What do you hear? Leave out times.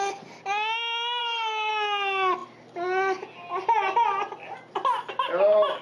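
A young child's long drawn-out wailing cries.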